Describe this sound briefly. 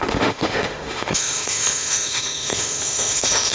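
A close run of knocks, clicks and scrapes from the handheld camera being jostled, with a Pomeranian puppy right at the lens.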